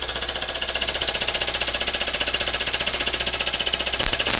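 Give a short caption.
Air-powered pump running with a fast, steady pulse, driving the air-over-hydraulic shop press.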